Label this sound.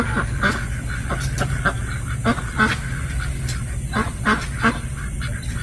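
fowl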